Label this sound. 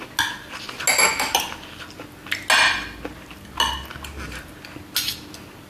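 cutlery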